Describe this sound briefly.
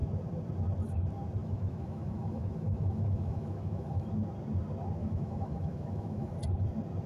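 Steady low road and engine rumble of a car driving at highway speed, heard from inside the cabin, swelling and easing slightly as it goes.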